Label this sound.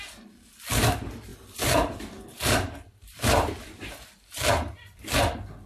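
knife chopping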